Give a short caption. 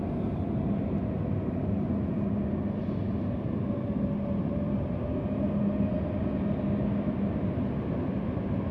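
Metro train approaching through the tunnel and pulling into an underground station: a continuous rumble of wheels on rail with an electric motor whine that slowly falls in pitch as the train slows.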